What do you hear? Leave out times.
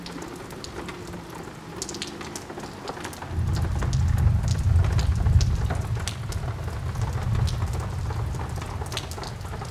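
Heavy rain pouring steadily.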